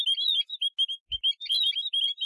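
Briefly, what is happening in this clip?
A noisy flock of white-headed munias (emprit kaji) calling: a dense, unbroken chatter of rapid, high, short chirps.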